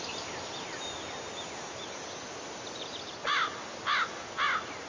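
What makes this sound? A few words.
cow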